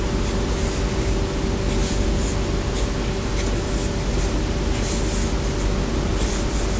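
Thick felt-tip marker scratching on sketchbook paper, faint, in a string of short strokes with brief pauses between them.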